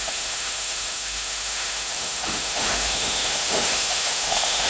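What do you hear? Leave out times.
Semolina sizzling as it fries in hot ghee in a black iron kadhai.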